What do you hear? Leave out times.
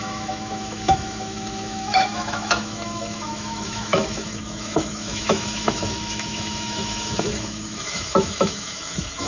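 Radish slices and onions sizzling in oil in a stainless steel pan while a wooden spoon stirs them, with scattered sharp knocks of the spoon against the pan.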